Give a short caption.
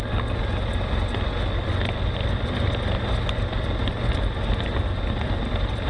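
ATV engine running steadily at low trail speed down a rough dirt descent, a continuous low drone, with wind on the microphone and scattered knocks and rattles from the bumpy ground.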